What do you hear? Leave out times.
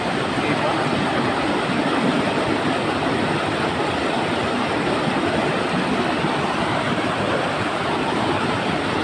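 Shallow river rushing over rocks: a steady, even rush of water with no breaks.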